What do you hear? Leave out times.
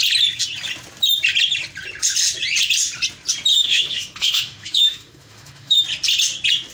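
A group of budgerigars chirping and warbling. A few scattered calls open the sound.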